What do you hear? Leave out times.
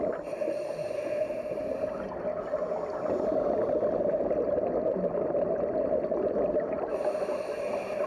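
Scuba diver breathing through a regulator underwater: long bubbling exhales.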